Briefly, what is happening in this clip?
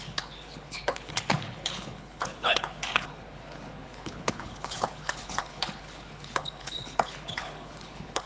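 Table tennis ball being struck back and forth in fast rallies: a run of sharp, irregular clicks of the celluloid ball off the rubber bats and the tabletop, ringing slightly in a large hall.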